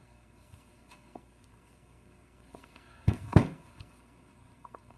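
An LG G5 smartphone being handled and turned onto its edge on a towel: faint room tone, then two dull knocks in quick succession about three seconds in, and a few faint clicks near the end.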